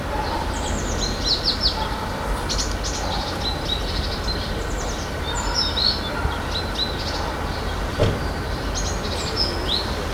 вулиця Трудова, Костянтинівка, Донецька область, Украина - Константиновка просыпается
Звуки птиц, прохожие и звуки машин
Kostiantynivka, Donetska oblast, Ukraine, 11 October 2018, 08:08